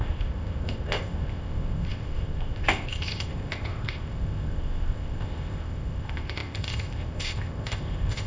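Scattered metallic clicks and clinks of a ratchet and socket working on the 13 mm brake caliper bolts, in a few short clusters, over a steady low hum.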